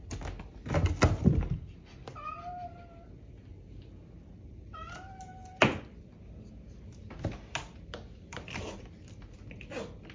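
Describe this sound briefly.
Bengal kittens giving three short, high meows while they scramble on a carpeted cat tree, with scattered knocks and thumps from their paws and the toy.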